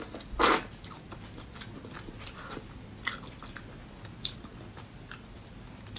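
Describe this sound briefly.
Close-miked eating of raw marinated shrimp: shells cracking and peeling under the fingers, with wet chewing and sucking. The sounds come as scattered clicks and short slurps.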